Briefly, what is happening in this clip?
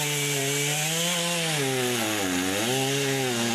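Chainsaw cutting into the base of a tree trunk, its engine revving up and dropping again and again as it works through the wood.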